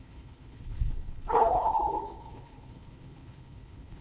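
A low thump about a second in, then a short pitched, whine-like call that starts suddenly and fades out over about a second and a half.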